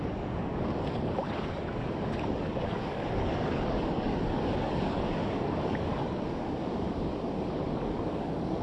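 Steady rush of water surging around rocks, with some wind noise on the microphone.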